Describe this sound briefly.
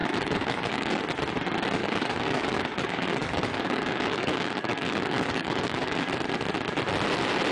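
Fireworks display in a dense, continuous barrage: launches and shell bursts crackling one on top of another.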